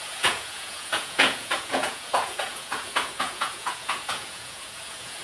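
Light, quick taps of a rolling pin on a round chapati board as dough is rolled out, about three to four a second, stopping about four and a half seconds in.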